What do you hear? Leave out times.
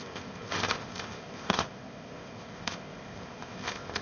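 Steady low hum with a handful of short light clicks and crackles.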